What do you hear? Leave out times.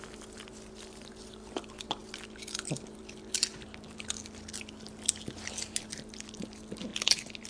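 Italian greyhounds crunching and chewing popcorn, close to the microphone: irregular crisp crunches and smacks of chewing, over a steady low hum.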